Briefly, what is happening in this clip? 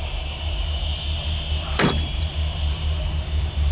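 Two steel four-point throwing stars striking and sticking into a target on a wooden board.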